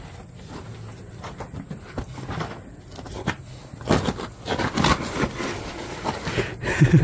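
Scuffing, scraping and clothing rustle of people clambering through a tight cave entrance over rock and mud, busiest around the middle. A brief vocal sound near the end.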